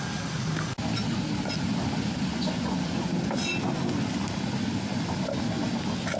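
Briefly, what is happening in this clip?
Cleaver chopping pickled mustard greens on a thick wooden chopping board.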